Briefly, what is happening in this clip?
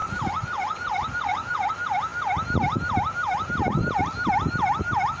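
Emergency vehicle siren in a fast yelp.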